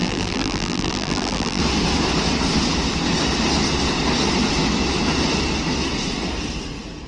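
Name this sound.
train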